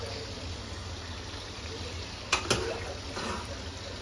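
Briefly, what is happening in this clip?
Mutton karahi curry simmering and bubbling in a karahi wok over a steady low hum.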